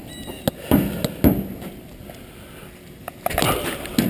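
A platform tennis rally: sharp knocks of the ball off the paddles and the deck. Several come about a second in, and the loudest comes near the end as a player swings.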